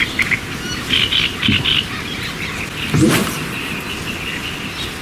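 Small birds chirping in short bursts, with one brief, louder rising sound about three seconds in.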